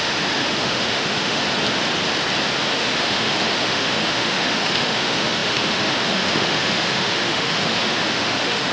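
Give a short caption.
Heavy downpour: steady, even rain hiss, with a few sharper drop ticks now and then.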